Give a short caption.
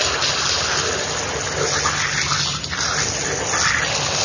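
High-pressure water jet spraying onto and rinsing a wet, soapy carpet: a steady hiss and splatter of water.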